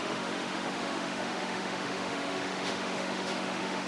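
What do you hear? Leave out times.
Steady mechanical whir with a rush of air and a low hum that holds level throughout, like a running fan or blower.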